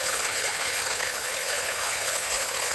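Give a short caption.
Wild Badger Power WB20VCS2AH 20-volt cordless 12-inch chainsaw cutting through a 4 to 5 inch piece of wood, its electric motor and chain running loud and steady, the pitch dipping and rising as the chain bites.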